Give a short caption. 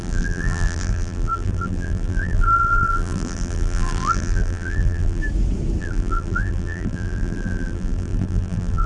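A person whistling a tune in short, wavering notes that slide up and down, heard inside a moving car over the steady low rumble of the engine and tyres on a wet road.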